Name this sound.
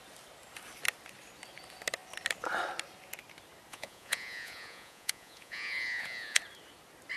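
bird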